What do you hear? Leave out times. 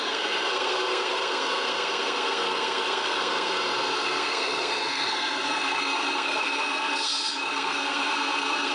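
Electric motors and hydraulic pump of a radio-controlled Liebherr LTM 1055 mobile crane model whining as the boom is raised and the superstructure slews, the pitch rising and falling several times as the motors speed up and slow, over a steady hum.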